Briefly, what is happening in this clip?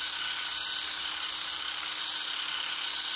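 Eastwood SCT surface conditioning tool running steadily, its red abrasive drum scuffing a quarter-inch aluminium plate clamped in a vise: a constant motor whine under a strong hiss of abrasive on metal.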